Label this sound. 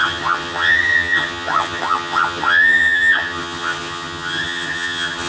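animal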